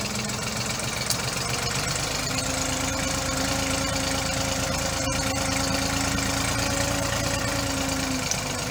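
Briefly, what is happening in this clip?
Massey Ferguson 240 tractor's three-cylinder diesel engine running under load as it pushes into a thick bush, its note wavering slightly.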